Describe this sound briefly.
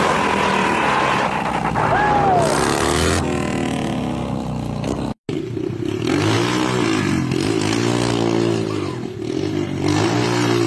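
Motorcycle engines revving, their pitch rising and falling repeatedly with the throttle, with a few short sharp clicks.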